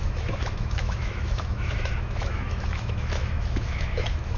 Berlin, Plänterwald, Spree - Spreepark soundscape, powerplant, ferris wheel
Saturday noon, the ice has gone quickly after a few mild days; waves of the Spree, always the sounds from the power station, after a minute the ferris wheel at the nearby abandonded funfair starts squeaking
(SD702, DPA4060)
Berlin, Germany